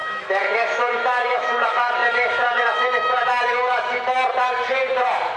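Continuous male speech: a race announcer's commentary over a loudspeaker.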